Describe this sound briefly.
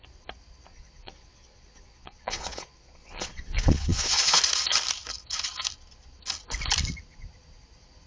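Mourning doves pecking at seed in a cardboard tray, with many small scattered clicks.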